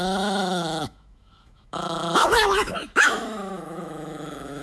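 Chihuahua growling in drawn-out, pitched growls: one lasting about a second, a short pause, then a louder, rougher stretch broken by a sharp bark about three seconds in, followed by a long growl.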